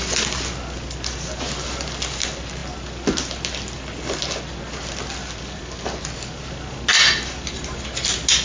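Gift-basket items being handled and arranged in a plastic basket: faint rustling and light knocks of cardboard boxes and plastic. A louder, short, sharp rustle comes about three quarters of the way through, followed by two smaller ones.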